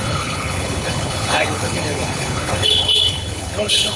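Street traffic with a steady low engine rumble; a vehicle horn gives two short, high beeps about three seconds in.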